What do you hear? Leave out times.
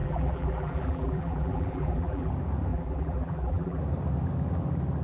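Steady high-pitched insect chorus of crickets, over a low rumble.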